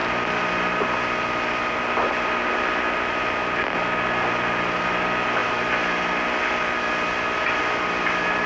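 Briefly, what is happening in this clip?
Steady hum and hiss of the Skylab cabin's fans and equipment.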